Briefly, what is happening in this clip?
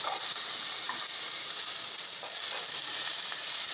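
Cubed potatoes and chopped green beans sizzling as they sauté in a little oil in a steel pan, stirred with a wooden spoon that scrapes and taps against the pan.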